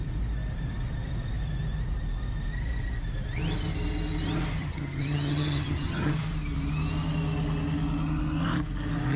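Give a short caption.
Car engine running with a deep exhaust rumble.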